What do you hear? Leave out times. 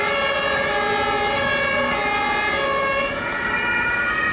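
Several German two-tone emergency sirens from the fire brigade convoy's fire engines and ambulance sound together out of step, each alternating between a high and a low note. They grow fainter as the vehicles drive away.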